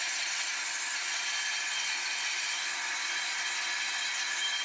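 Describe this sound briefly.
Band saw running and cutting through a wooden board, a steady saw noise with a fixed motor whine.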